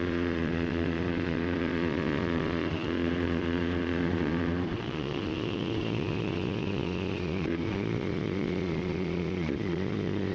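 Royal Enfield Interceptor 650's 648 cc parallel-twin running under way through aftermarket Lextek slip-on exhausts. The note is steady and dips briefly a few times, and it eases off about five seconds in.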